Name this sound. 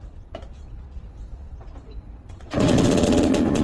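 dirt bike engine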